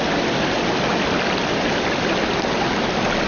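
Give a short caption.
Shallow creek water running steadily.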